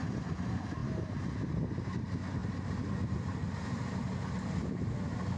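Rice combine harvester's diesel engine running steadily at close range as the machine cuts through standing rice.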